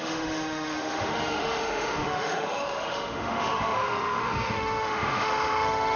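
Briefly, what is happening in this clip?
Radio-controlled scale warbird model airplane flying overhead, its engine droning and wavering up and down in pitch as it passes and the throttle changes.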